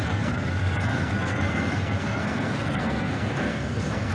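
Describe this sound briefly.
Freight train's flat wagons rolling past close by: a steady, loud rumble of wheels on the rails, with a few faint clicks.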